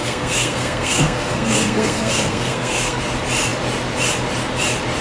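Small hand air pump inflating an exercise ball through a hose, each stroke a short puff of air at a steady pace of about two a second.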